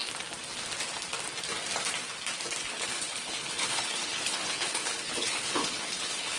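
Chive cakes sizzling as they shallow-fry in hot oil in a nonstick pan: a steady hiss dotted with many small crackles and pops.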